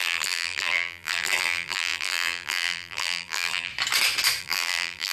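Flextone Battle Pack deer rattling bag worked between the hands, giving short clattering bursts about three or four times a second to imitate bucks sparring and fighting.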